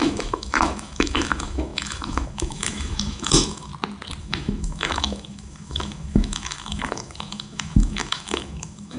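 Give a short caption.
Silicone spatula folding a thick whipped-cream and cottage-cheese mixture in a glass bowl.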